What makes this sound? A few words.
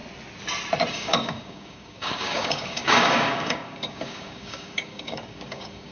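wrench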